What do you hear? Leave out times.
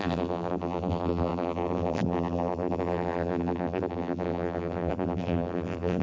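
Steady rushing noise of wind and sea water around a small open boat, with a few faint sharp clicks as a spinning reel is cranked to wind in line.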